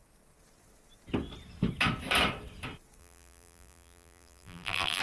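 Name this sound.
metal frame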